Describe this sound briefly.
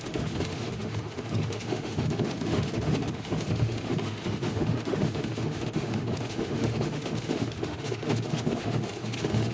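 Heavy rain drumming steadily on the roof and windows of a pickup truck, heard from inside the cab as a dense, loud patter.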